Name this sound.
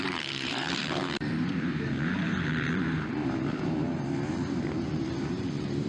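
motorcycle engine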